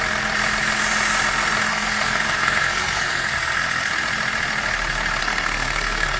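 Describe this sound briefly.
2004 BMW X5's engine idling steadily, running so that the automatic transmission's fluid level can be checked at the fill plug.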